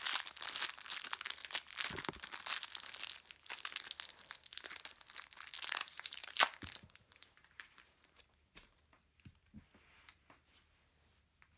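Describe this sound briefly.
Thin clear plastic wrapper crinkling and tearing as it is pulled off a 30mm mini picture cube.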